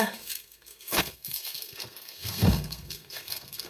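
Plastic-wrapped food being moved around on refrigerator shelves: crinkling plastic, a sharp knock about a second in and a heavier thump past the middle as things are set down.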